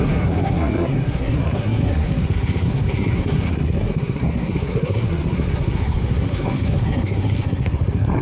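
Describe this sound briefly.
Motorcycle engine running steadily under way, heard from on the bike as a fast, even throb.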